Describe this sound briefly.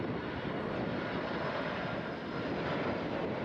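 Jet noise of a Boeing 767-300F freighter on approach with its landing gear down: its twin turbofans make a steady, loud noise with a faint high whine.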